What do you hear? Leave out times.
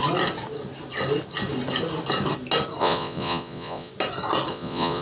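A utensil stirring flour into thin batter in a bowl, with irregular clinks and scrapes against the bowl's sides and a few sharper clicks.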